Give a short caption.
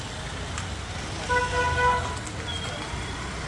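Busy street noise at night: a steady low rumble of traffic and motorbikes.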